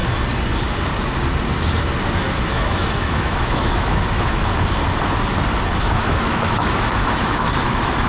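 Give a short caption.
City street traffic.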